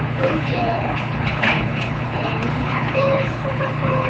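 A young child's faint voice, in short high-pitched murmurs toward the end, over a steady low hum, with a few light taps and clicks.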